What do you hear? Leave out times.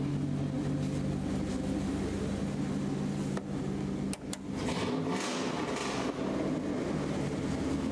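Dodge Dakota pickup's engine running steadily through a new exhaust with a 12-inch glass pack muffler and dual tailpipes with chrome tips, a steady low exhaust note.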